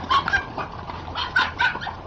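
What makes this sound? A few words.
duck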